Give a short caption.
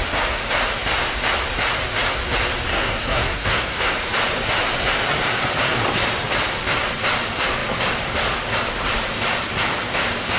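SY-class 2-8-2 steam locomotive working hard at the head of a freight train: a regular, even beat of exhaust chuffs over a steady hiss of steam.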